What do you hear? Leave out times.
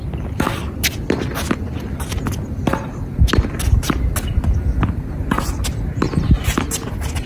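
Tennis ball being hit with a racket against a practice wall and bouncing on a hard court.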